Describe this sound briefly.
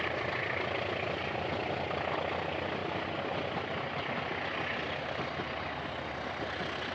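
Passenger train coaches rolling past at close range.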